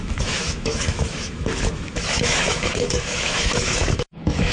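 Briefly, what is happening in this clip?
Hands mixing raw hilsa fish pieces with chili and turmeric powder in a steel bowl, with irregular clicks and knocks.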